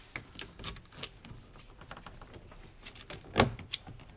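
Scattered light taps and clicks from handling a golf-cart windshield as its side extrusion is pushed onto the edge, with one louder knock about three and a half seconds in.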